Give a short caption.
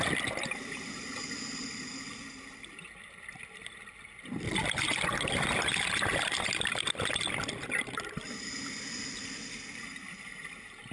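Scuba diver breathing through a regulator underwater.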